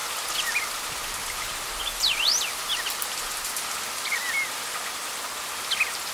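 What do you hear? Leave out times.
Steady rain falling on leaves and branches, with short, sharp bird chirps scattered through it.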